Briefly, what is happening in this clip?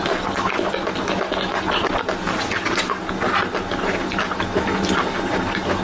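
Close-miked eating of ice cream: wet chewing and mouth clicks and smacks, many short clicks following each other through the whole stretch.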